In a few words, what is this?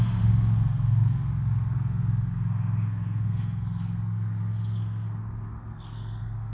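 engine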